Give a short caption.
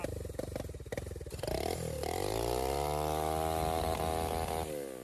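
Turbocharged small engine of a home-built shopping-cart go-kart running and being revved. Its pitch climbs and drops again and again.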